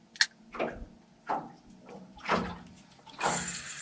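A run of irregular knocks and slaps, about one every half second to a second, each short with a brief trailing wash, and quieter gaps between.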